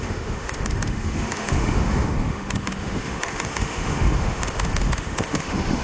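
Wind buffeting the microphone with a low, uneven rumble, while a Sony A1 camera shutter fires a few sharp clicks in small clusters during a flash photo burst.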